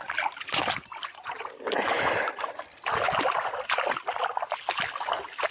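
Shallow water splashing and sloshing in irregular bursts as a landing net is worked in the water and someone wades barefoot through the muddy edge, with sharp wet slaps among the splashes.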